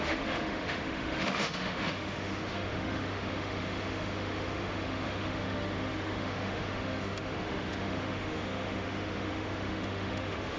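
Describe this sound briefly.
Liebherr 924 Litronic long-reach excavator at work: its diesel engine and hydraulics run steadily, with a handful of sharp metallic knocks and clanks scattered through.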